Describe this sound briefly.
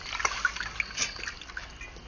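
Wet squelching and clicking of hands rubbing cut Indian mackerel pieces with rock salt and turmeric in a clay pot, cleaning the fish.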